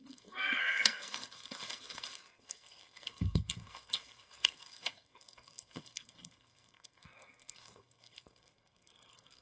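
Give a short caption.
Close-miked eating: tortilla chips being bitten and crunched, with chewing between bites.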